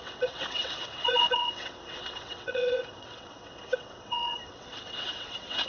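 Minelab Vanquish 440 metal detector giving a string of short beeps of differing pitch as its coil sweeps over metal targets in the ground; most are low tones, and a higher beep comes about four and a half seconds in.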